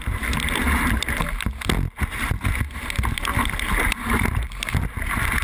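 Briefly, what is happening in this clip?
Wind buffeting a board-mounted GoPro's microphone and water rushing and spraying against a kiteboard as it rides through waves, a loud, continuous, churning noise.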